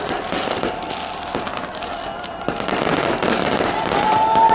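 Aerial fireworks bursting, with scattered sharp bangs and cracks at first. From about three seconds in comes a dense run of crackling reports.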